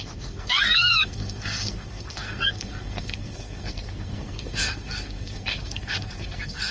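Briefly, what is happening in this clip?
Newborn Chihuahua puppies squealing.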